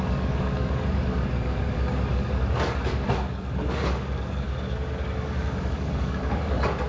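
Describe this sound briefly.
Diesel engine of a Matador ME210LC-1 crawler excavator running steadily under hydraulic load as it digs and loads a dump truck, with repeated clanks and knocks of the bucket and soil.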